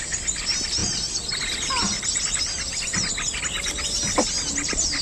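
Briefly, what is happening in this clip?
Dense, continuous high twittering and chirping of small birds from a bird-lure recording (suara pikat) played on a loudspeaker to call small birds in. A few louder, lower notes stand out now and then.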